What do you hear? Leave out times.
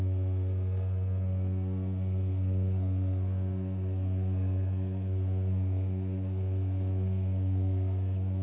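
A seaplane's propeller engine drones steadily in flight, heard loud from inside the cabin. It is a deep hum with a slow, uneven throb.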